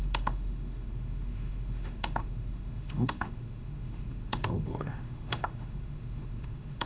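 Sharp plastic clicks of a RadioMaster TX12 radio transmitter's buttons being pressed to step through its menus, about a dozen, some single and some in quick pairs, over a faint steady hum.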